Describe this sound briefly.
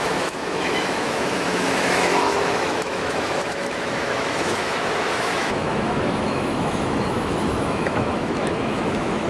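Street traffic noise with wind rushing over the microphone while cycling along a city street.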